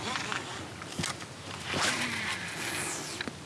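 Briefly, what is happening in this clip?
Kayak moving slowly through calm water: a faint wash of water along the hull with a few sharp, light knocks.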